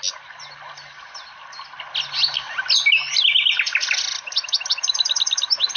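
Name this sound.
goldfinch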